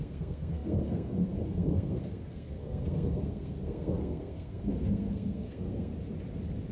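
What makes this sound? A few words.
thunder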